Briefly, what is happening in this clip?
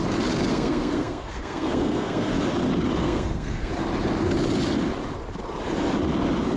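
Coiler Nirvana alpine snowboard carving groomed snow in linked turns.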